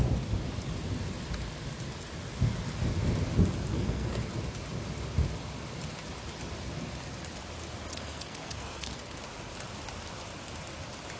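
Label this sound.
thunderstorm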